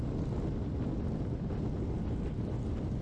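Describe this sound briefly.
Wind buffeting the microphone over a motorcycle riding at steady highway speed: a constant low rumble that does not change.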